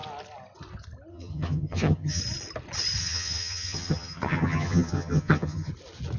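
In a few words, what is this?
fishing reel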